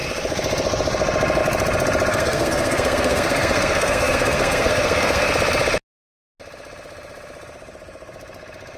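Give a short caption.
A boat engine running steadily with a rapid knocking beat, heard from on board the moving boat.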